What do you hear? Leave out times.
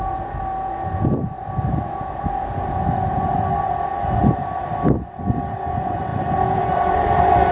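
Freightliner Class 70 diesel locomotive approaching on the main line, growing louder.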